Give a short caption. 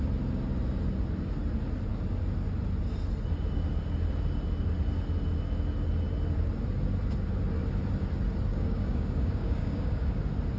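School bus cruising at highway speed, heard from the driver's seat: a steady diesel engine drone under a constant low road and tyre rumble.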